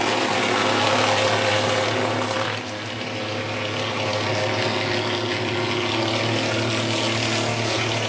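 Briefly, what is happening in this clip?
Handheld thermal fogging machine running, its pulse-jet engine making a loud, steady, low-pitched drone while it blows out thick white fog.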